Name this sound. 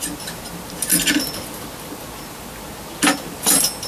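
metal parts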